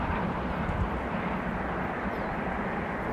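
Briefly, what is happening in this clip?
Passenger train running away along the line, its noise a steady low hiss that slowly dies down as it recedes.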